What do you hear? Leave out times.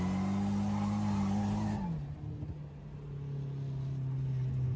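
Drift car engines revving hard up and down over and over, with tyre squeal from the cars sliding.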